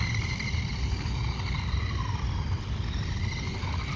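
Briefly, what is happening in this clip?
RC car's motor whining as it drives off, its pitch rising and falling with the throttle, over a steady low rumble.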